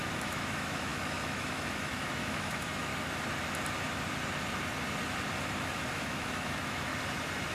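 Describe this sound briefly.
Large truck crane's diesel engine running steadily at a constant speed, a low even drone.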